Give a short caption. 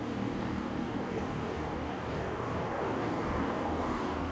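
Road traffic: a motor vehicle's engine running.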